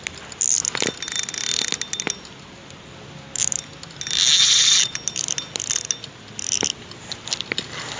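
Spinning fishing reel being handled: scattered light metallic clicks and rattles, with a short hiss about four seconds in.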